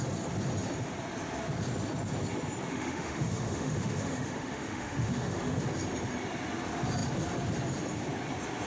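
VR Sm3 Pendolino electric train rolling past close by as it arrives, with low wheel thuds every second or two over the steady rolling noise and a faint high wheel squeal that comes and goes.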